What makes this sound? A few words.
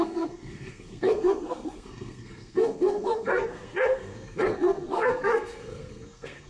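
cat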